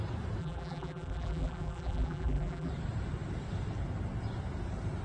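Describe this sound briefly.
Steady outdoor background rumble.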